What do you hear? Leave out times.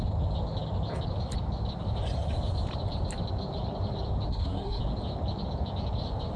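A steady, high-pitched chorus of frogs calling from the pond, continuous throughout, over a low rumble, with a few faint clicks.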